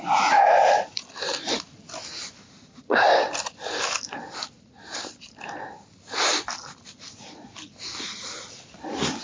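Short, irregular crunches and scrapes of slush and ice at an ice-fishing hole as a pike tip-up is handled and reset in it.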